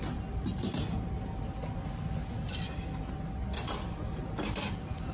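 Stainless-steel hot pots clinking and knocking against their metal burner stands as they are set in place: a few sharp metallic clinks, the loudest about half a second in, with more around three and a half and four and a half seconds in.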